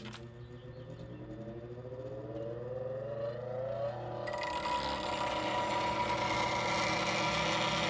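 Bench grinder with a fine stone wheel spinning up, its whine rising steadily in pitch for about four seconds. Then, about four and a half seconds in, a steady, louder grinding hiss starts suddenly over the motor's hum: a turning gouge held in a pivoting jig is being ground to a modified bowl-gouge grind.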